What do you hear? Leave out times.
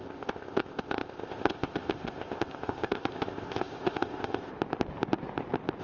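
Fireworks display: a dense, unbroken barrage of aerial shell bursts and crackle.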